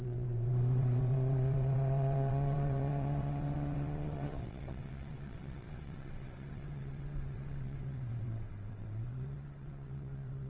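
Vauxhall Astra VXR's turbocharged 2.0-litre four-cylinder engine heard from inside the cabin, accelerating hard with its pitch climbing for about four and a half seconds, then dropping away abruptly. It then runs steadier and quieter, dipping briefly near the end before picking up again.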